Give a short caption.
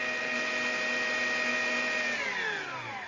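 Electric stand mixer beating cake batter at low speed, its motor a steady hum.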